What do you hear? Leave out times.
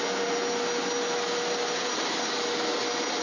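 Hoover PowerScrub XL Pet upright carpet cleaner running steadily while being pushed over carpet: a loud, even rushing noise of its suction motor with a steady whine on top.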